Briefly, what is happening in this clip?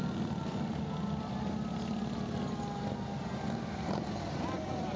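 Police motorcycles riding slowly past with a steady low engine rumble.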